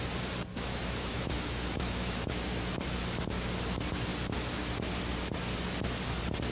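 Steady hiss of an old videotape soundtrack, with a brief dropout about half a second in, then a run of sharp clicks at about two a second for some five seconds.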